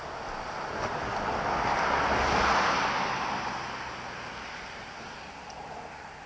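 A car passing by on the road, its sound swelling to a peak about two and a half seconds in and then fading as it drives away.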